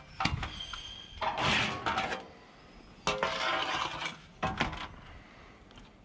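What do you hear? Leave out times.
Metal ratchet buckles and hooks of cargo ratchet straps being worked by hand on a truck's load of metal profiles: irregular clanks, rattles and clicks, some ringing briefly, with short pauses between them.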